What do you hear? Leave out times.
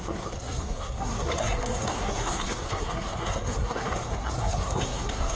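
Mountain bike descending a rocky, gravelly downhill trail.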